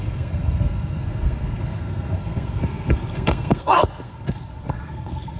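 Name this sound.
knocks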